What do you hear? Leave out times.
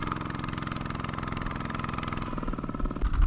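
Kubota two-wheel walking tractor's single-cylinder diesel engine running hard, pulling a loaded trailer through mud.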